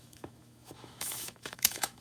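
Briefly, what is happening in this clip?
Sheets of paper and plastic-sleeved sticker sheets being handled, with short crinkly rustles and several sharp clicks and taps.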